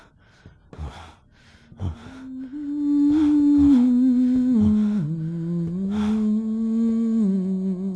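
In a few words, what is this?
humming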